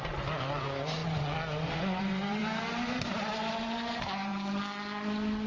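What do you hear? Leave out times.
World Rally Car engine at full throttle as the car accelerates past.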